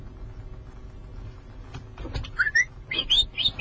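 Patrol car driving, with a steady low engine and road rumble. About two seconds in, a quick run of short high-pitched chirps starts, several a second.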